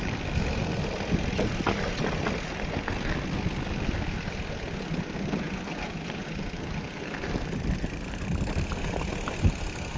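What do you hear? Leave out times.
Bicycle rolling along a trail: a steady rumble of tyres and wind on the microphone, with scattered clicks and rattles from the bike.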